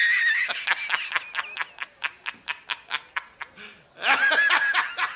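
A man laughing hard: a high-pitched squealing wheeze, then a quick, even run of short ha-ha pulses, about six a second, and another high wail near the end.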